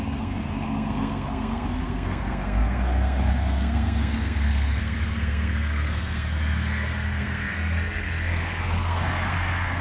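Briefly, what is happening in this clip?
Road traffic on wet pavement.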